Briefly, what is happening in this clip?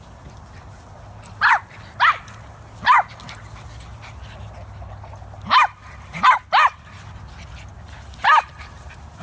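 Small dogs yapping in play while they wrestle: about a dozen short, sharp, high-pitched barks at irregular intervals.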